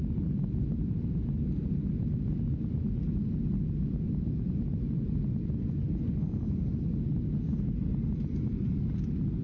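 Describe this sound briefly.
Airliner cabin noise heard from a window seat: a steady, unbroken low rumble of the engines and airflow.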